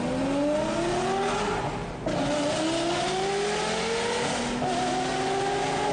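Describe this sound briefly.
Lamborghini Gallardo Superleggera's V10 with an LOC aftermarket exhaust, accelerating hard through the gears.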